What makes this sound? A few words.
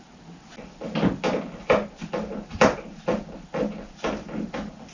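cabinet assembly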